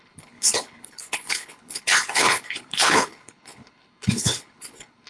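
A foil trading-card pack wrapper crinkling and tearing as a pack is ripped open, with cards sliding and being handled: a run of short, scratchy crackles that stops about four and a half seconds in.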